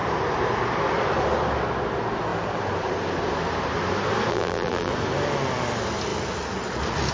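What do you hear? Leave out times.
City street traffic: a steady wash of passing cars, trucks and buses.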